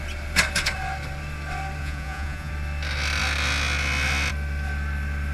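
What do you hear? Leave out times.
Hydromak paving machine's engine running steadily.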